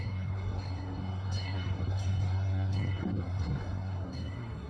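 Miniature zoo train running along its track with a steady low engine hum, and light ringing clinks repeating every half second to a second.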